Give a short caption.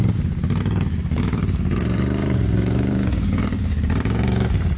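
Can-Am ATV engine running in low gear while crawling over boulders, revving up and down again and again as the throttle is worked.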